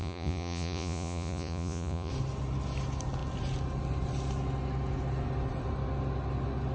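John Deere T550 Hillmaster combine harvester's engine running steadily, a low, even drone with no change in speed.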